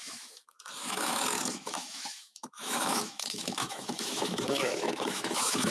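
Utility knife slitting packing tape on a cardboard box, then cardboard flaps and a foam packing insert scraping and rustling as the box is opened, in three stretches with short pauses about a half and two and a half seconds in.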